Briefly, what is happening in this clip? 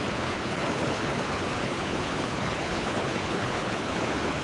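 Langfoss waterfall rushing down its rock face, a loud, steady roar of falling water and spray.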